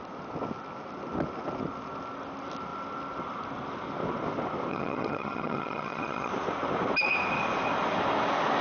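EF81 AC/DC electric locomotive hauling a freight train on its approach, its running noise growing steadily louder as it draws near. A sharp click about a second in, and a brief high tone about six and a half seconds in.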